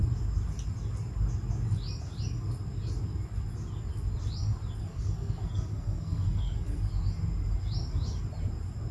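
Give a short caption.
Small birds chirping faintly.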